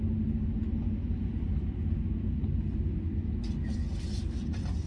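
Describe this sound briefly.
Steady low room hum.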